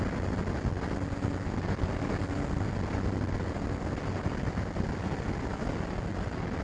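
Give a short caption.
Electric motor and propeller of a FlyZone Cessna 182 RC model plane running steadily in flight, a steady hum over a rush of wind noise on the onboard camera's microphone.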